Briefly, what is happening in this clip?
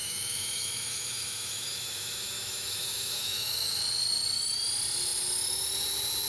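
Electric EXI 450 Pro RC helicopter spooling up.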